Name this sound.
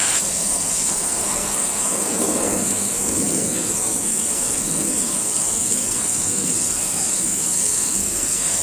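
airbrush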